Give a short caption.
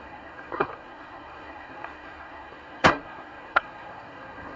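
A handful of sharp clicks and knocks from handling inside a vehicle cab, such as a rubber floor mat being moved and the hand-held camera bumping trim.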